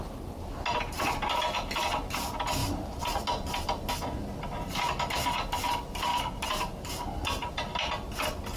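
Hand wire brush scrubbing a freshly forged pair of steel tongs, in quick scratchy back-and-forth strokes of about three a second that start about half a second in.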